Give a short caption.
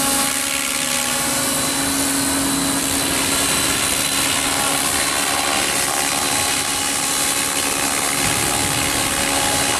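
Electric radio-controlled model helicopter in flight: a steady whine from its electric motor over the whir of the spinning rotor blades.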